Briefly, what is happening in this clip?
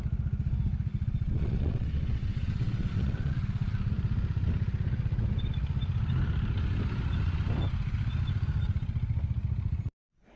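Bajaj single-cylinder motorcycle engine running steadily close by on a rough dirt track.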